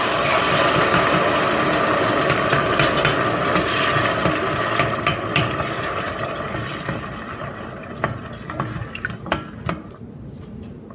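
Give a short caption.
Chopped fresh tomatoes hitting hot oil in a stainless steel pot.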